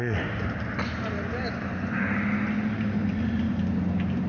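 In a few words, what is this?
car engine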